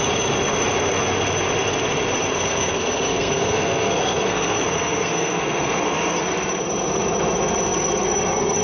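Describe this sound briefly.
Fighter jets flying past, their engines making a loud steady roar with a thin high turbine whine.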